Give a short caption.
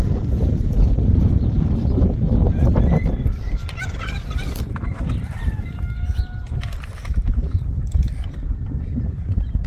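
Rooster crowing.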